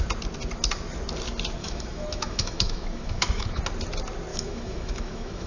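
Typing on a computer keyboard: a run of irregular key clicks as a short name is typed in.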